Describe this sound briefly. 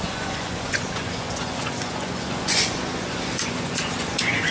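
Eating sounds: chewing and scattered small clicks of handling food.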